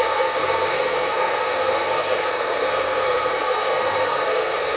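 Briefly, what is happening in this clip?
CB radio set to channel 38 (27.385 MHz, lower sideband) receiving steady static hiss with no voice, and thin whistling tones that drift in and fade out again.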